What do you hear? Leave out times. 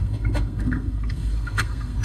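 Scattered small metal clicks and clinks as new main jets are handled and threaded by hand into a Rochester 2G carburetor body.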